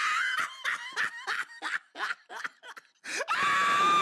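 High-pitched human screaming: a held scream at the start, short broken cries through the middle, then another long, steady scream from about three seconds in.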